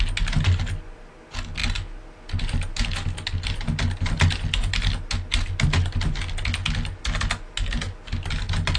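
Rapid typing on a computer keyboard: a dense run of keystrokes with a brief pause about one and a half seconds in.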